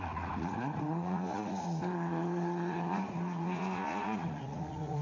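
Lada saloon's engine being driven hard, its revs climbing and falling several times as it works through a tight slalom.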